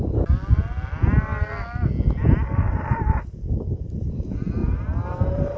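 A herd of cattle being driven, mooing: three drawn-out moos that bend in pitch, one after another.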